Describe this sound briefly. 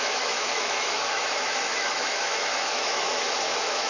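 Handheld hair dryer blowing steadily on a canvas to dry wet acrylic paint, a continuous rushing of air with a faint motor whine.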